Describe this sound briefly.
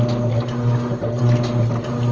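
Electrolux Essential Care 11 kg top-loading washing machine agitating a load in soapy water: a steady motor hum with water sloshing, swelling and easing in a steady rhythm with the back-and-forth strokes of the agitator.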